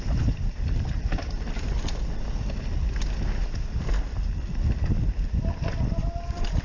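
Mountain bike descending a rough dirt trail: wind buffeting the microphone and a steady rumble of the tyres and frame over the ground, with scattered knocks and rattles from the bike. About five and a half seconds in, a short steady whine rises above it.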